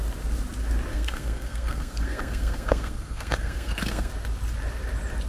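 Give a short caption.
Footsteps and rustling on a forest floor of dry spruce needles and twigs, with scattered cracks and snaps.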